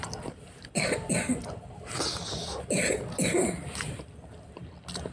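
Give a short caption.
A man coughing several times and clearing his throat as he eats spicy pork curry, short sharp bursts.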